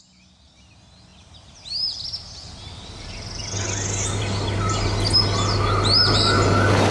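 Birds chirping in short, quick-bending calls over a background hiss that swells steadily louder, with a steady low hum coming in about halfway through.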